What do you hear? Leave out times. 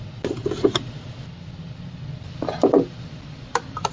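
Small plastic clicks, taps and light rattles from handling Miniverse Make It Mini Kitchen miniature pieces: a tiny cabinet door opening and tiny jars and containers being picked up and set down.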